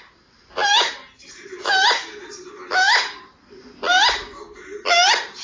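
Rose-ringed (Indian ringneck) parakeet giving a short, rising call over and over, about once a second, six times, as part of its courtship display.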